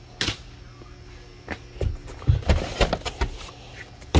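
Handling noise: a few scattered knocks and light thumps as goods are picked up and moved, among them a cardboard-boxed wall shelf.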